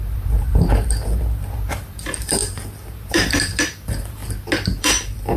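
Bobbin-lace bobbins clicking against each other as pairs are picked up and crossed. Several sharp separate clicks in the second half, over a soft handling rustle at the start.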